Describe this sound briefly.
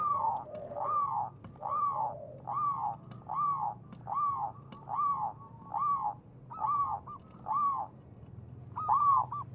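Zebra dove cooing.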